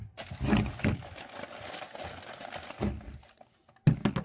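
Clicks and knocks of small objects, such as boxed crystal clocks, being handled and set down on a table, with a sharp knock about four seconds in.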